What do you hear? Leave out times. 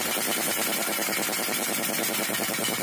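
A 1-inch drive pneumatic impact wrench hammering steadily in rapid, even blows on a large rusted dozer sprocket nut that has not yet broken loose.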